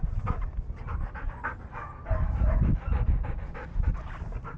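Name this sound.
dog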